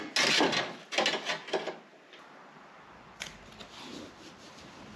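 Hand work on a car part: two spells of rubbing and scraping in the first two seconds as the part is worked into place, then quieter, with a single sharp click about three and a half seconds in.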